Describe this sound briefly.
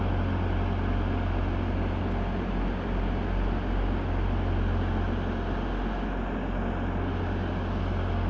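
TransPennine Express Class 802 bi-mode train moving slowly over pointwork: a steady low drone under a constant rumble.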